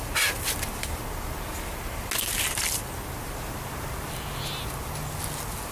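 Adobe bricks being handled and laid on the ground by hand: a few dull knocks and scrapes, the sharpest about two and a half seconds in, followed by a brief gritty rustle.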